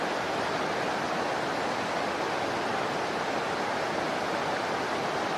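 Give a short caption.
Steady rush of whitewater in a fast-flowing river, an even unbroken hiss.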